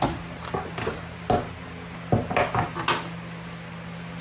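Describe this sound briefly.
Tools and parts being set down and handled on a wooden workbench.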